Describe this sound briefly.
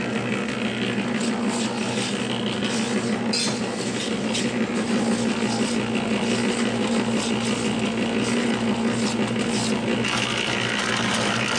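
Electric cement mixer running with a steady mechanical hum.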